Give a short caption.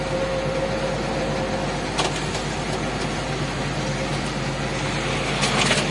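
Excavator diesel engine running steadily, heard from inside the operator's cab.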